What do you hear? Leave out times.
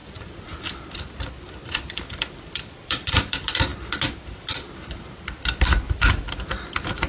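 Lock pick and tension tool working the pin tumblers of an old Eagle mailbox lock: irregular light metallic clicks and ticks that come in bursts with short quiet gaps.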